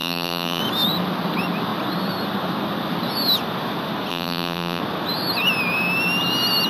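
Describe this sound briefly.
Birds calling.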